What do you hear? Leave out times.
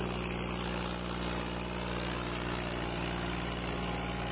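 John Deere 5039 D tractor's three-cylinder diesel engine running hard at a steady pitch, under heavy load as it drags a chained disc harrow through loose soil.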